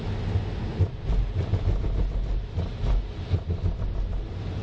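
Car driving on a wet road, heard from inside the cabin: a steady low rumble of engine and tyre noise with a hiss over it, and irregular low thumps through the middle.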